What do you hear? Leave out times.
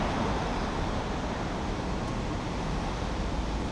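Steady city traffic noise, a continuous wash of road vehicles.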